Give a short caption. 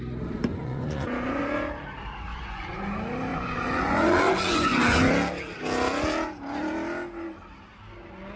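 A car spinning donuts: its engine revs up and drops back over and over while the spinning tyres screech on the pavement.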